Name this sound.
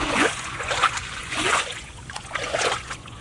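footsteps in water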